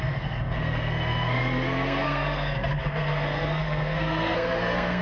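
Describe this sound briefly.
Porsche 911 GT3 R's naturally aspirated flat-six, heard from inside the cockpit, rising and falling in pitch as the car accelerates and slows, with sudden steps in pitch at repeated gear changes.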